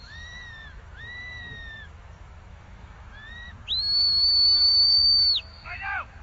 Back Ln, York, UK - Ryedale Show ... sheepdog trials ...
Sheepdog trials ... open lavaliers clipped to sandwich box ... plenty of background noise ...
25 July